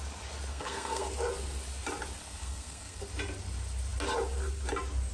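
Batter-coated potato fritters (bhaji) sizzling in hot oil in a kadhai, with a metal spatula scraping the pan several times in short strokes as the fritters are turned and lifted out.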